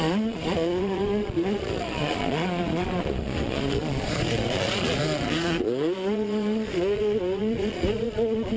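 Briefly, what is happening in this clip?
Mini dirt bike engine heard close from the rider's helmet, revving up and down with the throttle and gear changes while racing round a motocross track.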